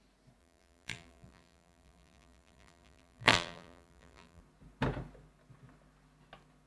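Knocks and bumps of a portable cassette recorder and a plywood speaker box being handled and shifted on a wooden bench: three sharp thumps, the loudest about three and a half seconds in, then a small click near the end.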